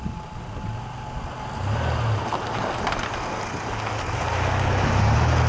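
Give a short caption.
1996 Toyota Tacoma pickup driving past over loose gravel: the engine hums low under load while the tyres crunch on gravel and a few stones click.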